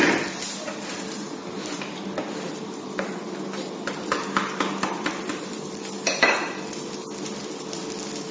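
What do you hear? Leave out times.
Stuffed kulcha frying in ghee in a pan with a steady sizzle.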